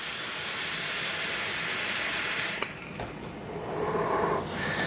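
A long draw on a rebuildable dripping atomizer with honeycomb airflow: a steady hiss of air pulled through the atomizer for nearly three seconds, ending with a click. Then a quieter, breathy exhale of the vapour.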